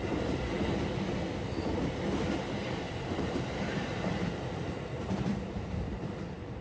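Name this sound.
train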